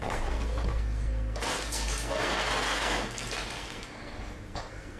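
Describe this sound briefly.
A few light knocks and taps as shrink-wrapped trading-card hobby boxes are handled and set down in a stack on a table.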